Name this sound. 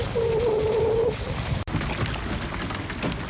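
boat engine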